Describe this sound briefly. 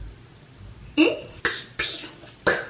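Short, sharp breath exhalations and grunts from a person throwing shadowboxing punches, about seven in quick irregular succession, one with a voiced rise in pitch.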